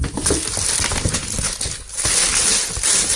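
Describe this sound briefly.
Kittens playing.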